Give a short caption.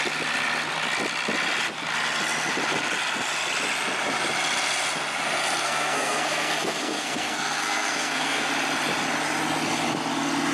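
Large inline truck engine of a long-tail boat running.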